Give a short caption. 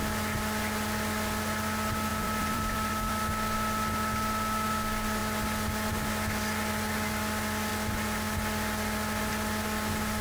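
Steady cabin noise inside a Japanese maglev train running at high speed: a low rumble with irregular bumps under a steady hum made of several fixed tones.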